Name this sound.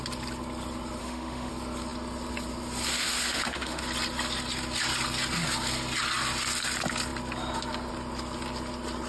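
water splashing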